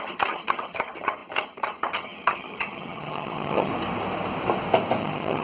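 Audience applause: many people clapping irregularly, tailing off about two and a half seconds in and leaving a steady room hum.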